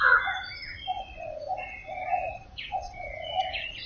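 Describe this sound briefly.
Several birds calling and chirping faintly in the trees, with short notes and quick downward-sweeping calls, over a steady thin high-pitched tone.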